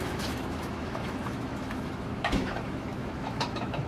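Cooked ground meat and grease being tipped from a hinged nonstick frying pan into a pot: light scraping and small clatters, with one sharp knock of pan against pot about two and a half seconds in, over a steady hiss.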